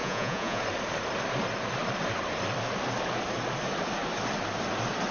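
River rapids rushing steadily.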